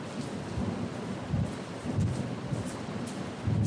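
Steady room hiss with irregular low rumbles every second or so, the background of a poor-quality recording made in a seminar hall.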